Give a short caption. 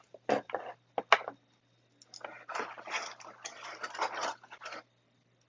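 Unboxing handling noises: a few sharp clicks and knocks as the power brick and its cables are handled.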